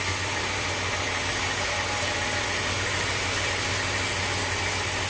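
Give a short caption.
Band sawmill running, its blade cutting lengthwise through a teak log: a steady machine drone with a steady whine.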